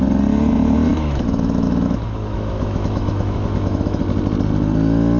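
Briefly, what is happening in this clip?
2025 Beta Xtrainer 250 single-cylinder two-stroke engine being ridden.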